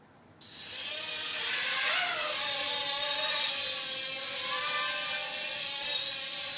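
Blade Nano QX micro quadcopter's four small motors and propellers whining in flight. It starts abruptly about half a second in, with the pitch wavering up and down as the throttle changes.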